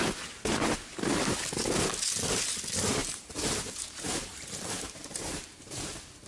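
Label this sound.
footsteps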